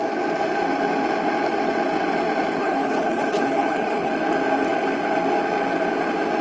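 A live-steam model boat's gas-fired steam plant gives a steady hum of several held tones over a hiss, unchanging throughout, with one faint tick about three and a half seconds in.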